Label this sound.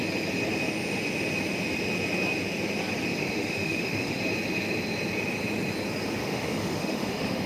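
jet engine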